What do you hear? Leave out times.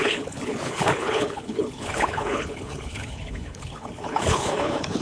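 Hippopotamus chewing a mouthful of cauliflower: irregular crunching and wet mouth noises, with water sloshing and dripping around its jaws.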